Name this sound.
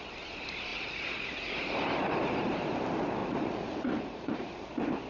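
footsteps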